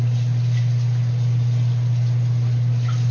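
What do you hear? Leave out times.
A steady low hum, the loudest thing throughout, over faint running tap water at a kitchen sink, with a few light knocks and clinks of things being handled in the basin.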